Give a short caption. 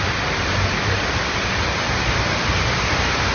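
Water of the National September 11 Memorial reflecting pool's waterfall falling down the pool walls: a steady, even rush.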